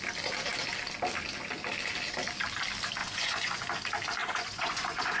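Hot oil sizzling and crackling around pieces of ikan kembung (short mackerel) frying in a pan, a steady hiss dotted with many small pops.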